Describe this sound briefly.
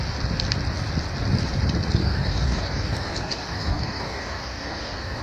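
Wind buffeting a phone's microphone.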